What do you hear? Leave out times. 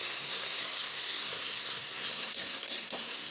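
Oil with fried onion sizzling steadily in a cooking pot as drained, half-boiled rice is tipped in and turned with a wooden spatula.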